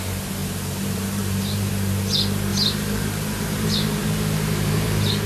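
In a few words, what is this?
drill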